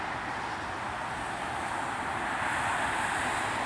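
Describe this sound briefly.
Steady road-traffic noise from passing vehicles, swelling and fading.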